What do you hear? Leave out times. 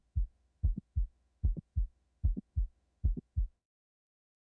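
Heart sounds in a regular rhythm.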